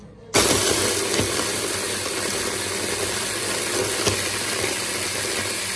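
Braun hand blender motor driving its chopper-bowl blade, switched on suddenly about half a second in and running at a steady level as it grinds Oreo cookies into a fine powder.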